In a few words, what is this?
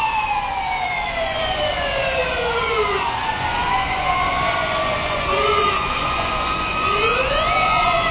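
siren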